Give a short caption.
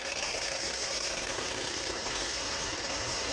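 Motorcycle engines racing on a road circuit, their pitch rising and falling with the riders' throttle and gear changes, over a steady noisy hiss.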